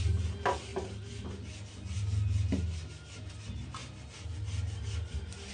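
Rubbing and low rumbling handling noise in surges, with about three light knocks of things being moved about inside a refrigerator as it is emptied for cleaning.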